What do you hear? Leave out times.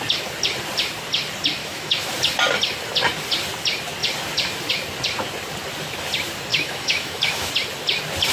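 Water splashing and slopping as a plastic basin and cooking pot are rinsed, in a few separate strokes.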